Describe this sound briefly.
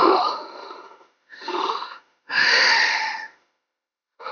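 Combat robot's spinning bar weapon turning through its roller-chain and sprocket drive.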